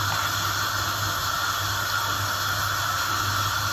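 Steady hiss of a pan of millet and vegetables in hot water heating toward the boil, with a constant low hum underneath.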